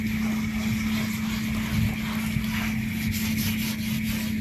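Hands scrubbing and sloshing water inside a large iron pan set over a wood fire, over a steady low hum.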